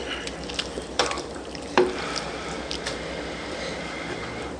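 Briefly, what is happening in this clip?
People eating instant ramen.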